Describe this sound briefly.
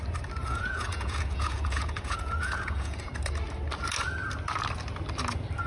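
Small screwdriver clicking against the screws and plastic of a toy car's underside as the screws are tightened.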